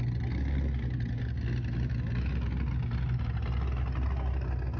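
A modified Pontiac G8 sedan's engine and exhaust running steadily at low revs: a loud, deep, even rumble with no revving.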